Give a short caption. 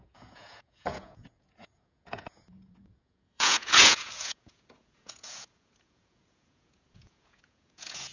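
Kitchen prep sounds cut together: short scrapes, clinks and stirring from a whisk and utensils in a mixing bowl and a stainless saucepan, with brief silences between them.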